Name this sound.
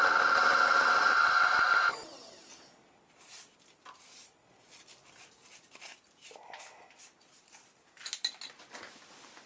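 milling machine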